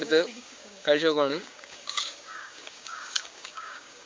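A bird calling faintly about four times in quick succession, in the second half after a few spoken words.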